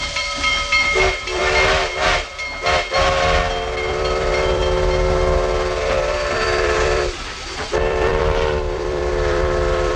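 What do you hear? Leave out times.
Grand Trunk Western 4070, a 2-8-2 steam locomotive, blowing its chime steam whistle in long blasts as it passes.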